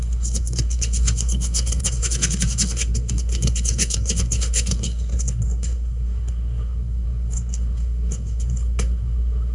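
A lock pick being raked quickly back and forth over the pins of a Master Lock Magnum M930 padlock's five-pin cylinder under tension: a dense run of scratchy metal clicks for about five seconds, then a few sparser strokes near the end.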